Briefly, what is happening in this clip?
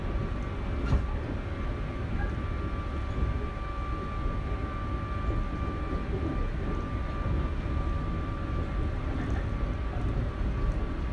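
JR Shikoku 121 series electric train running steadily, heard from inside the car: a constant low rumble of the wheels on the rails, with a few faint steady tones and occasional brief clicks from the track.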